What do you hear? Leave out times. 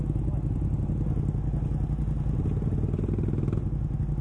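Motorcycle engine idling steadily, with an even low pulsing and no revving.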